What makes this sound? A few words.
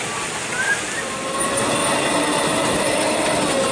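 motor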